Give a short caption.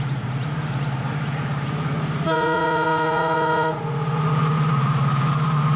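WDP4D diesel locomotive approaching at speed.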